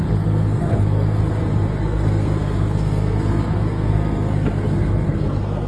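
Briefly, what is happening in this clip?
Go-kart engine running at a steady speed while the kart drives along.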